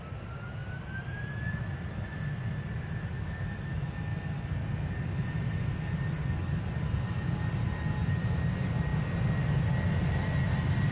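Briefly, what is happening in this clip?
Airbus A320's twin IAE V2500 turbofan engines spooling up to takeoff thrust.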